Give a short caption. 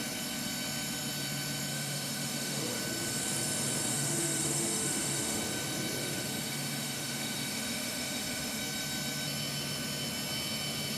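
Metal clicks and knocks as a lathe's three-jaw chuck is tightened with its chuck key.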